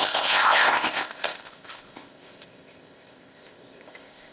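Hockey trading cards rustling and sliding against one another as a stack is thumbed through by hand, for about two seconds, then a few faint light taps.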